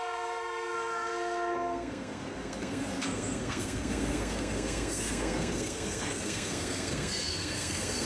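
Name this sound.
freight train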